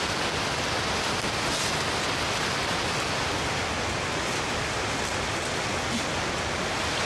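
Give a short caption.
Steady rushing noise of water, rain or running water.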